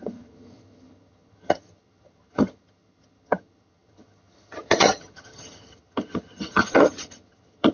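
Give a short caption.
Hand work on a workbench: scattered clicks and taps, and short scraping and rubbing noises of tools and hook-and-loop fabric on an MDF disc.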